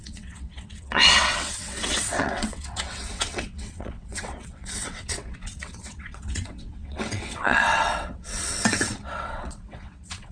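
Two people eating instant noodles: close chewing and slurping with small mouth clicks, and louder slurps about a second in and again near the middle.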